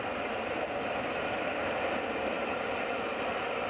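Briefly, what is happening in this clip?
Royal Scot 46100, a three-cylinder 4-6-0 steam locomotive, working hard at speed with a train; its exhaust is a steady rushing noise.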